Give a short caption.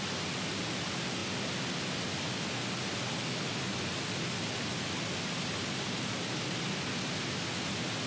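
Waterfall pouring.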